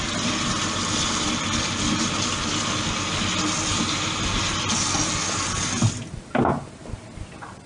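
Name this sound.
water tap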